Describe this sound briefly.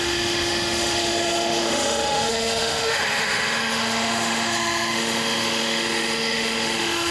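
Hydraulic power unit of a scrap metal baler running.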